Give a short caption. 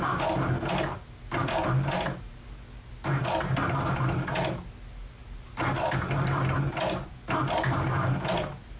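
Cricut Maker's motors whirring in short stop-start bursts as the Foil Quill head draws lettering through foil onto cardstock.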